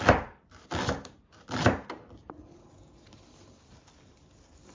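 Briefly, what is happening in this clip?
Knife slicing a shallot on a plastic cutting board.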